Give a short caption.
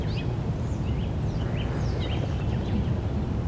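Steady low outdoor rumble with small birds calling.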